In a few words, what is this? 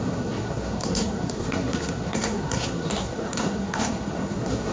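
plastic spoon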